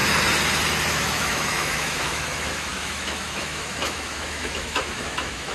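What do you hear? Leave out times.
A diesel passenger train pulls out of the station.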